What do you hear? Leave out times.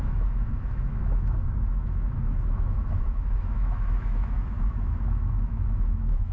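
Car driving through city streets: a steady low rumble of engine and road noise.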